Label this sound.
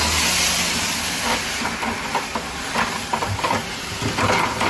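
plastic bucket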